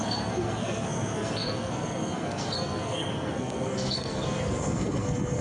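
Chairlift running along its cable with a steady rushing noise that grows rougher near the end, while a bird in the trees repeats a short high chirp about once or twice a second.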